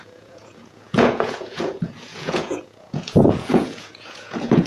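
Cardboard box being turned over and handled: a series of irregular rustles and knocks, loudest about a second in and again around three and a half seconds in.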